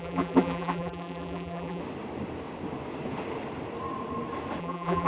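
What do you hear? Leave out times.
Ordinary passenger train running on the rails.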